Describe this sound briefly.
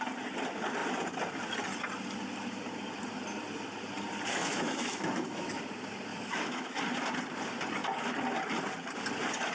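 SANY SY225C hydraulic excavator working broken stone: the steel bucket scrapes and digs through rock, with frequent hard knocks and clattering of stones over the diesel engine running under load.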